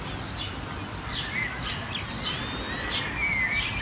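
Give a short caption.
Small birds chirping and singing outdoors.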